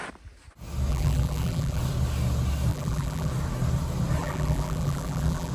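Indoor bike trainer running under a road bike being pedalled: a steady low drone that starts suddenly about half a second in.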